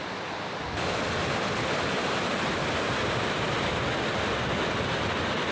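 Small waterfall pouring over rock: a steady rush of water that gets louder just over half a second in and drops back shortly before the end.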